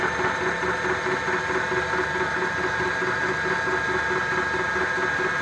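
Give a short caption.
Bridgeport milling machine running with its cutter fed into the steel stub of a clutch pedal, milling the face: a steady mechanical running sound with several held tones throughout.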